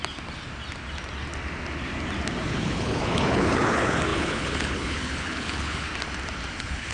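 A car passing on a road: a rush of tyre and engine noise that swells to a peak around the middle and fades away.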